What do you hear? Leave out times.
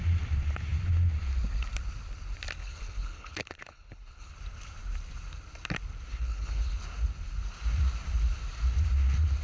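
Strong wind buffeting the microphone in a gusty low rumble, over the rush and splash of water along the hulls of a Nacra 14 Square catamaran sailing fast. Scattered sharp ticks and knocks come through now and then.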